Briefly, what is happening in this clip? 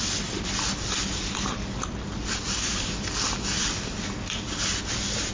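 A person chewing a mouthful of pizza: faint, irregular wet mouth sounds with small clicks.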